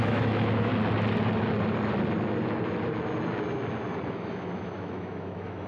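Helicopter flying overhead: a steady low drone of rotor and engine that slowly fades.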